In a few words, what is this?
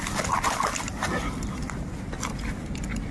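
handling noise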